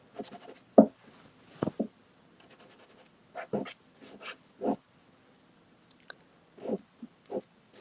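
Soft pastel stick scratching over a sanded pastel board in short, irregular strokes, with fingers rubbing the pastel in between.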